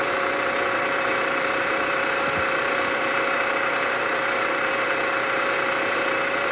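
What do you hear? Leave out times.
Milling machine running steadily as a boring head cuts a 0.700-inch counterbore in a small metal block, shaving off chips.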